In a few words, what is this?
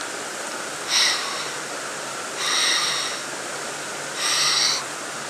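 breathing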